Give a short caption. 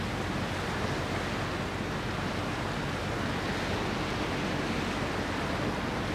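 Sea waves washing with wind on the microphone, an even, steady rushing noise. Under it sits a faint, steady low hum.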